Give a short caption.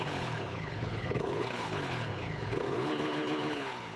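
Aprilia Dorsoduro 900's 90° V-twin idling on the stand with repeated short throttle blips, first through the stock exhaust with catalyst.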